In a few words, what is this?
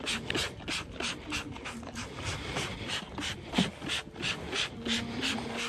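spray bottle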